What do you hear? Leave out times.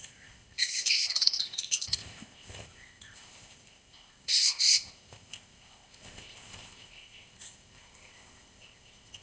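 A flock of lovebirds calling.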